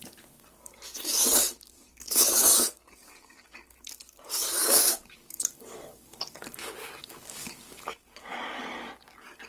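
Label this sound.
eating noodles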